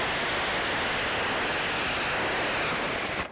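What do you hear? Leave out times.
Loud, steady rush of wind and electric motor noise through the onboard camera of a Hardcore 44 FPV flying wing at speed.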